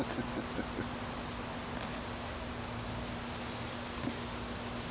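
Crickets chirping: a steady high-pitched trill with short chirps every half second to a second, and a single soft knock about three and a half seconds in.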